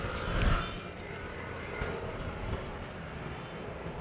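Roadside traffic noise: a low, steady vehicle rumble that swells briefly about half a second in, then settles.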